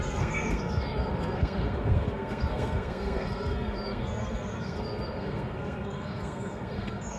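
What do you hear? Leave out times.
Low rumble of a Berlin S-Bahn train slowly fading away, with small birds chirping many times over it.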